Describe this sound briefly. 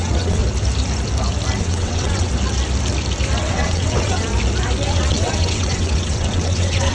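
Open-air market background: indistinct voices of people around the stall over a steady low rumble.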